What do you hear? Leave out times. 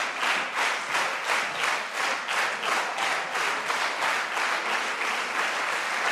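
Theatre audience applauding.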